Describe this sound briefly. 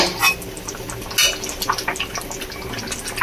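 A metal ladle knocking and clinking against an iron kadhai a few times.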